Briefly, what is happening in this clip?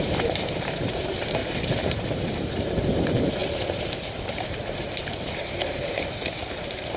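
Mountain bike tyres rolling over a wet gravel lane: a steady crackling crunch, dotted with many sharp ticks.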